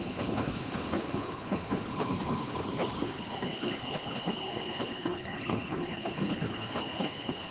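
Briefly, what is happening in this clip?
Long freight train passing at speed, its wagon wheels clattering rhythmically over the rail joints.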